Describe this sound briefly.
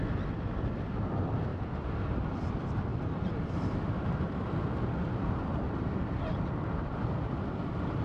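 Steady road and wind noise of a car driving at speed, an even rumble of tyres and engine with wind over the body.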